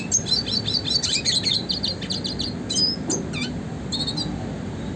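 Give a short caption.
Male red siskin singing in scattered bursts: quick rising chirps and fast twittering trills, with short pauses between phrases.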